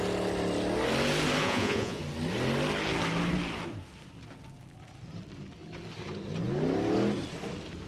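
Formula Offroad hill-climb buggy's high-powered engine revving hard, its pitch surging up and down again and again as the car claws up a steep loose slope on paddle tyres. From about one to three and a half seconds in, a loud rushing hiss of spinning tyres spraying dirt joins it. The engine drops back for a few seconds, then revs up again near the end.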